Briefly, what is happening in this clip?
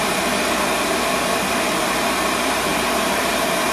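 Lopet propane glass-working burner with a concentrated flame, burning with a steady, unchanging hiss.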